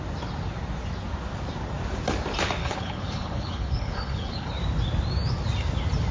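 Two sharp knocks of a tennis ball about a third of a second apart, over a steady low outdoor rumble, followed by a few faint bird chirps.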